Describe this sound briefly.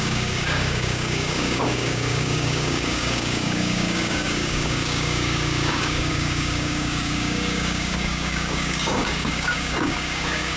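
An engine running steadily with a low hum that shifts a little in pitch.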